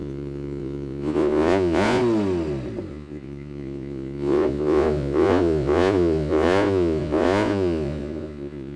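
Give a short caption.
Benelli 300's 300 cc twin-cylinder engine breathing through a replica slip-on exhaust, idling and blipped with quick throttle revs.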